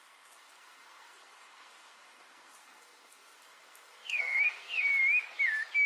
Sound effects > Animals
BIRD SINGS / PAJARO CANTANDO
PAJARO CANTANDO. GRABADO UNA TARDE DE VERANO EN ARGUELLO, CORDOBA, ARGENTINA. SE USO UN MKH416 Y ROLAND R26 -------------------------------------------------------------------------------------------------------------------------- SINGING BIRD. RECORDED ONE SUMMER AFTERNOON IN ARGUELLO, CORDOBA, ARGENTINA. USING AN MKH416 AND ROLAND R26